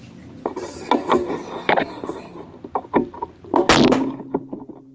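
A homemade crossbow with split-willow limbs and a paracord string is handled with a few light clicks and knocks, then fired about four seconds in with one loud sharp snap. A low hum rings on briefly after the shot.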